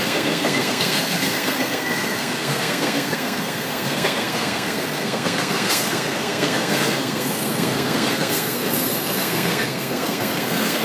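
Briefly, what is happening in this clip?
Intermodal freight train's loaded double-stack container and trailer cars rolling past at steady speed, with continuous wheel-on-rail noise and clicking over rail joints. Thin high wheel squeal comes and goes.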